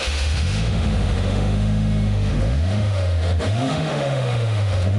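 Polaris Slingshot's GM four-cylinder engine with aftermarket headers, just started and running loud and steady, then revved in a few short throttle blips in the second half.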